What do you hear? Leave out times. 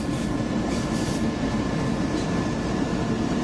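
Rhaetian Railway narrow-gauge electric train running along the line, heard from inside the driver's cab: a steady rumble of wheels on rail, with a few short high squeals from the wheels.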